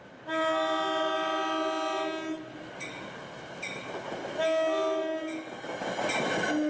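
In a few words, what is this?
train horn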